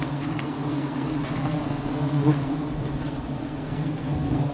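Swarm of honeybees buzzing steadily around a wild nest that is being cut open for its honey, the colony stirred up by the harvest.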